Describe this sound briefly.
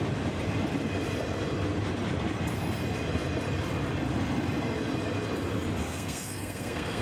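Double-stack intermodal freight train's cars rolling past close by at speed: a steady loud rumble with steel wheels clacking over the rail joints.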